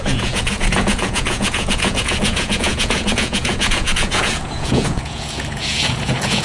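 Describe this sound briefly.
Electric palm sander running steadily against a wooden recurve bow limb, stripping off the old clear-coat and glass finish.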